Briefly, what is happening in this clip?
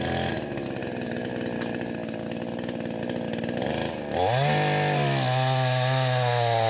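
Chinese-made 52cc two-stroke chainsaw with a 22-inch bar cutting through a large log.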